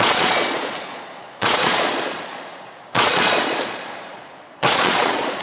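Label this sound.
pistol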